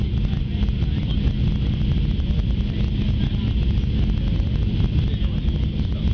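Steady cabin noise of a Boeing 737-800 on final approach, heard from a window seat over the wing: the low rumble of its CFM56 engines and the airflow, with a steady hiss above it.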